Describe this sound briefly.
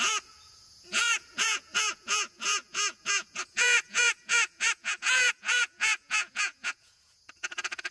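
Weekend Warrior duck call blown in quacks: fast strings of short quacks.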